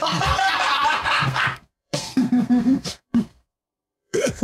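Men laughing, in bursts with a short break between them.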